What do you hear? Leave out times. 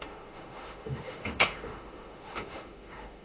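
Metal spoon clinking against the inside of a small stainless steel pot as it stirs a melted butter and molasses mixture.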